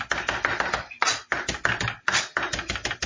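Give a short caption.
Chef's knife chopping fresh parsley on a wooden cutting board.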